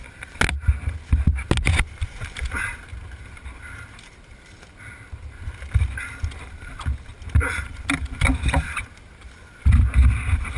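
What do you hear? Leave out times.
Irregular knocks, clicks and scrapes from a crashed ATV tangled in brush, as branches and plastic bodywork clatter against each other.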